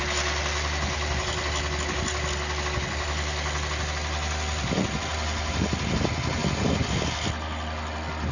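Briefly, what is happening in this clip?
Small engine of a student-built Shell Eco-marathon car running steadily as the car drives along.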